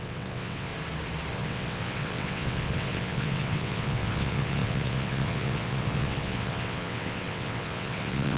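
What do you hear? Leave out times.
Wind buffeting the microphone outdoors.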